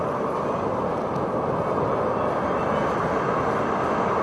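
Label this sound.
rumble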